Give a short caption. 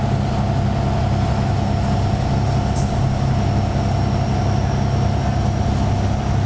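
Van Hool new AG300 articulated bus with its DAF PR228S diesel engine, heard from inside the passenger cabin: a steady low engine rumble with a thin, even whine over it, holding level throughout.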